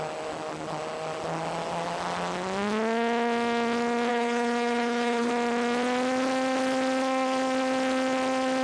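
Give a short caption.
Electric motor and propeller of a ParkZone T-28 Trojan RC plane, heard from an onboard camera.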